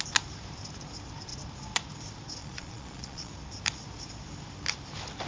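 About five faint, sharp clicks and snips, spread unevenly, as a small hand tool cuts and picks at a hoodie's fabric, over a low steady hum.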